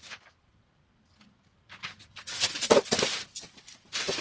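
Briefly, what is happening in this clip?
A cardboard shipping box being opened by hand: short bursts of tearing and rustling packaging.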